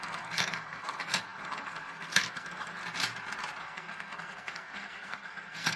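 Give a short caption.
Balls rolling and clattering through a plastic marble run: a steady rolling whirr as they circle a plastic funnel, with many quick clicks as they drop into tubes and knock along the track pieces.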